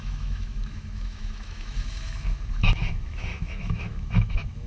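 Boat engine running with a steady low hum, with several sharp knocks against the boat from about three seconds in, the loudest near the start of that run.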